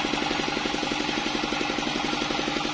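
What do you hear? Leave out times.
Yanmar single-cylinder diesel engine driving a circular saw blade through coconut-trunk wood.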